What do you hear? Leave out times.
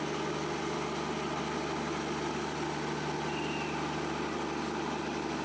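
A train's diesel engine idling steadily at a station: a constant, even hum with no change in speed.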